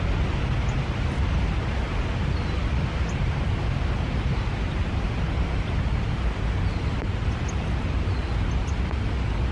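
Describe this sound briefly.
Steady rain falling, with scattered small drips ticking close by and a few sharper knocks.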